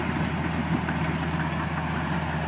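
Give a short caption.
Komatsu D85E-SS crawler bulldozer's diesel engine running under steady load, with the clatter of its steel tracks and the scrape of earth and rock pushed by the blade.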